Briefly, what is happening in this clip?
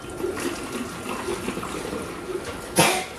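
Liquid poured from a small cup through a plastic funnel into a plastic bottle, trickling and splashing.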